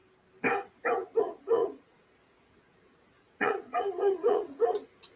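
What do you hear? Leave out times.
Recorded dog barking played back.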